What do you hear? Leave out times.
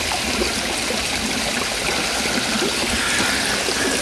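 Mountain spring water running steadily from the outlet pipes of a plastic collection tank.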